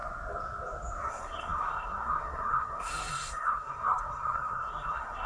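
A pack of hunting hounds baying in the distance, a faint, steady, wavering chorus as they run a track. A brief hiss a little past halfway.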